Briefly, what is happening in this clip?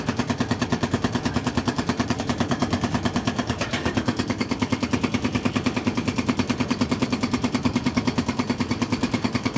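Hydraulic breaker hammer on a Shinrai excavator's arm pounding hard concrete, a rapid, steady hammering that keeps on without a break.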